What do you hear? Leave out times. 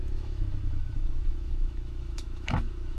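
Kawasaki KLX140L dirt bike's single-cylinder four-stroke engine running steadily at low speed on a rough trail.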